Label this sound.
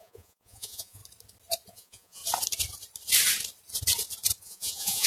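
straw rustling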